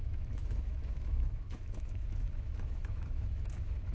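Jeep engine running as it drives down a muddy track, heard from inside the cab as a loud, steady low rumble, with scattered light knocks and rattles over it.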